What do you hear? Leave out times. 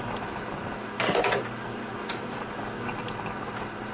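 A pot of squid and radish braise simmering on an induction cooktop, with the cooktop's steady electrical hum under the bubbling. Kitchen scissors snip chili peppers over the pot, giving a few short sharp clicks.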